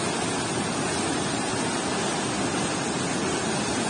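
Water rushing and churning through a weir's sluice gate: a loud, steady whitewater rush with no breaks.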